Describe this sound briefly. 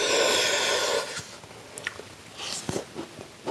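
Close-miked eating.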